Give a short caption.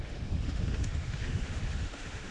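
Wind buffeting an action camera's microphone as a mountain bike rides downhill on a dry dirt and gravel trail, with tyres crunching and frequent clicks and knocks from the bike rattling over bumps.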